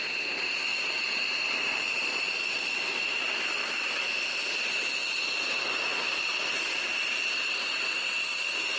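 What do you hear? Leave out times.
F-16 fighter's jet engine running on the ground: a loud, steady high-pitched whine over a rushing roar.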